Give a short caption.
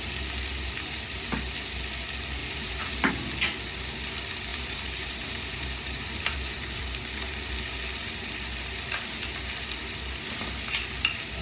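Onion, ginger, garlic and curry leaves sizzling in hot oil in a stainless steel pot, with a metal spatula scraping and clicking against the pot as they are stirred. The sizzle eases a little over the stretch.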